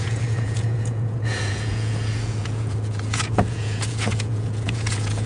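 Steady low hum of a car's cabin, with a few faint rustles and clicks of banknotes being counted by hand.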